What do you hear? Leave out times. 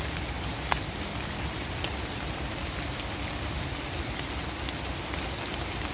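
Steady rain falling on the leaves of a forest, an even hiss dotted with faint drop ticks.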